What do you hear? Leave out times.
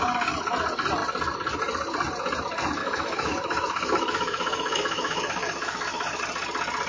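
Diesel tractor engine idling steadily close by, with an even, rhythmic firing beat.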